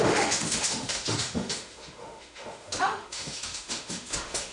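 Standard poodle's claws clicking and tapping irregularly on a laminate floor as the dog moves about. About three seconds in, the dog gives one short whine that falls in pitch.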